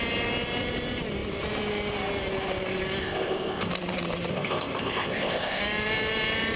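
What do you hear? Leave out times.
BMB KF2 125 cc two-stroke kart engine at racing speed, its pitch climbing on the straights and dropping into each corner, again and again, as the kart laps the track.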